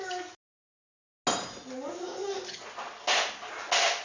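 A woman's voice murmuring without clear words, cut by about a second of dead silence. Near the end come two sharp knocks of a knife on a wooden cutting board as ginger is sliced.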